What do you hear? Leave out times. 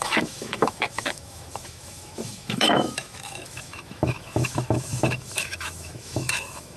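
A metal spoon clinks and a stone pestle knocks against a granite mortar in irregular sharp taps as a chili dipping sauce is stirred and pounded.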